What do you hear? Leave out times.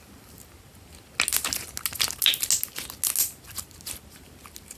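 Thick metallic slime squeezed out of a plastic bottle into a glass dish.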